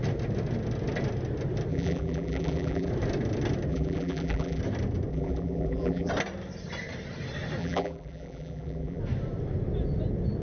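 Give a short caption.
Bobsled roller coaster train running at speed through its trough, a loud steady rumble of wheels on the track.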